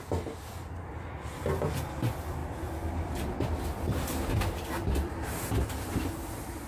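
A series of light, irregular knocks and clatters, about a dozen, in a small hard-walled room, with a faint rubbing sound in the middle.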